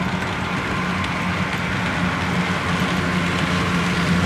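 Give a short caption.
HO scale model passenger train running along its track, a steady hum with rolling wheel noise.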